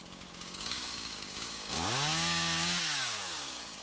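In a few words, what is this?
chainsaw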